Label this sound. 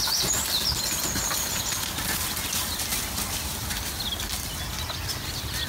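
horse hooves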